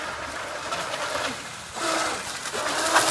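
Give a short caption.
Radio-controlled speedboat running fast across the water.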